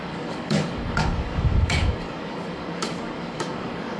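Metal spoon clinking against a ceramic bowl while stirring porridge: about six light, irregularly spaced clinks, most of them in the first two seconds.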